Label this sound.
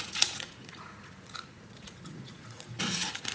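sandwich wrapper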